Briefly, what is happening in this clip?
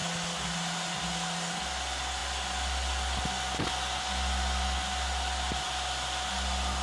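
CoreXY 3D printer printing a 20 mm cube.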